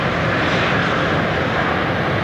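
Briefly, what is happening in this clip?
Embraer regional jets' turbofan engines running at close range, a steady jet roar.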